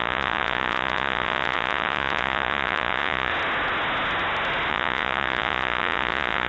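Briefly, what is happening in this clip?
Model aircraft's OS 49-PI Wankel rotary engine running at flying speed, heard through an onboard camera mic together with wind rush: a loud, steady, distorted noise with a faint steady engine note.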